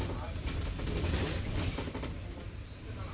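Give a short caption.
Cabin noise of a Volvo B5LH hybrid double-decker bus on the move: a steady low rumble of drivetrain and road, with indistinct voices in the background.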